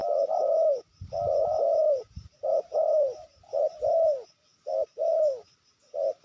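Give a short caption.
Spotted dove (tekukur) cooing without pause.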